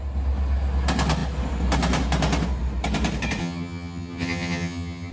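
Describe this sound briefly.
EMD SD70ACU diesel-electric locomotive passing.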